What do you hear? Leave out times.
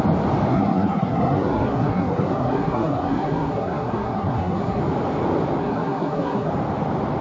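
Steady rumble of road traffic on the bridge overhead.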